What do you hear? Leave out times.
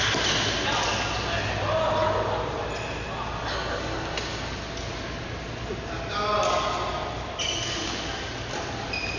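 Badminton rackets striking a shuttlecock: sharp cracks at irregular intervals, echoing in a large hall, with people's voices around them.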